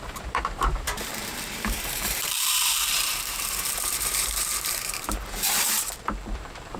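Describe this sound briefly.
Hands preparing food at a small wooden table.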